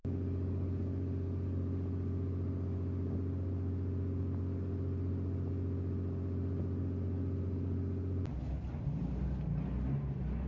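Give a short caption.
Bumboat engine running steadily with a low, even drone.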